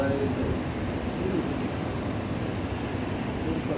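Steady outdoor urban background noise with a low, even hum, such as air-conditioning units and distant traffic make. A brief voice is heard right at the start.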